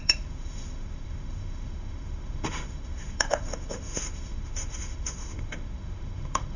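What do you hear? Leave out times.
Plastic spoon clicking and scraping against a small jar and a ceramic well palette while egg medium is spooned out.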